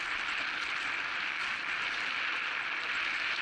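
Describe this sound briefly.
Steady rushing noise of an electric bike being ridden along a forest track: tyres rolling and wind rush.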